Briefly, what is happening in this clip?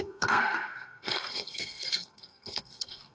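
Close handling noise of the camera as its lens is wiped clean: a quick run of sharp clicks, scrapes and rubbing rustles.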